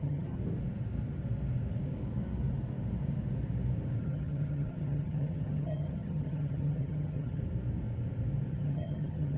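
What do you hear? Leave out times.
ThyssenKrupp passenger elevator car descending, with a steady low rumble of travel inside the cab.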